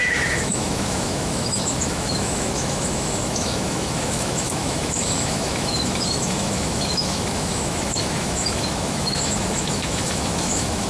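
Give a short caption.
Outdoor park ambience.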